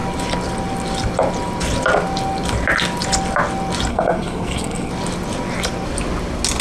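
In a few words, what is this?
spoon on glass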